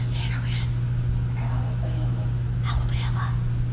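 Soft whispering in a few short, breathy snatches, over a steady low hum.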